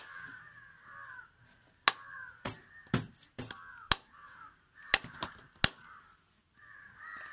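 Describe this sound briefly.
A knife blade knocking against a coconut shell to crack it.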